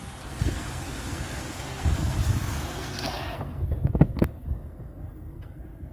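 Outdoor ambience: a steady hiss with low rumbles. About three and a half seconds in it drops to a quieter, duller rumble, with a quick cluster of sharp clicks just after.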